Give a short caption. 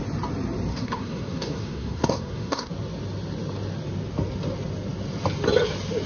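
Wok stir-frying of noodles: a steel ladle and spatula scrape and clank against the woks in frequent sharp knocks, over a steady hiss of food sizzling in the hot woks.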